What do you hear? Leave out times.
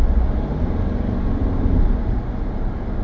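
Steady road and engine noise heard inside a car driving at highway speed, a low rumble throughout.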